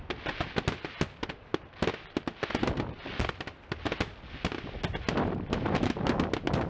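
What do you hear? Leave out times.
Aerial firework shells bursting in rapid, overlapping succession.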